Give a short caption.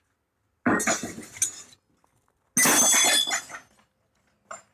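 Handfuls of small steel scrap (bolts, nuts, rods and fittings) tossed and dumped together.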